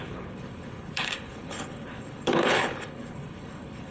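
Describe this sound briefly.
Plastic tabletop miniatures and their loose broken-off parts being handled and set down on a hard tabletop: a few sharp separate clicks.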